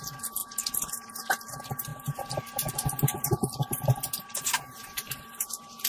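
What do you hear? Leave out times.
Close-miked eating sounds: wet chewing, lip smacking and many sharp little mouth clicks as chicken curry and rice are eaten by hand.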